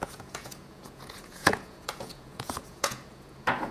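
Tarot cards being handled and drawn from the deck: a few short, sharp card flicks and snaps, the loudest a little under two seconds in and about three seconds in.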